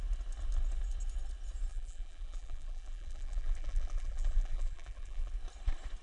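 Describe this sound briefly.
Skateboard wheels rolling over brick pavers and stamped concrete.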